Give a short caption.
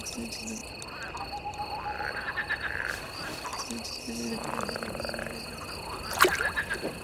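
Frogs croaking in pulsed trills that come and go over a steady, high chirring of crickets.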